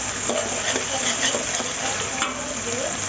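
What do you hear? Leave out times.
Eggs sizzling as they fry in an aluminium wok.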